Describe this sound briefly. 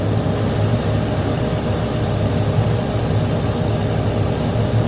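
LG portable air conditioner running on fan speed 1: a steady mechanical hum with motor tones and a rattling 'dal-dal-dal' judder.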